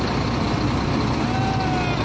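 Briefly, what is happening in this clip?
Steady diesel engine rumble of a dump truck heard from inside its cab as it drives along a dirt haul road.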